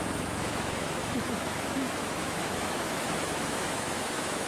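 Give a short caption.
Rushing water of a rocky stream running over boulders and small cascades, a steady, loud noise.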